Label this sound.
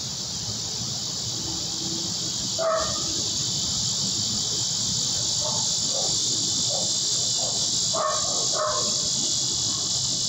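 dog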